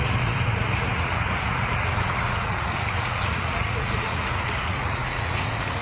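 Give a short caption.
Wind buffeting a phone microphone.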